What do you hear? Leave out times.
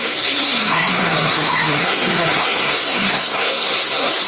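Several Traxxas Slash RC short-course trucks racing, their motors whining up and down in pitch over and over as they accelerate and brake around the track, overlapping one another.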